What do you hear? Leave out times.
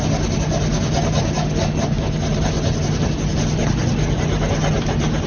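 Graphite pencil scratching on drawing paper in quick, repeated shading strokes.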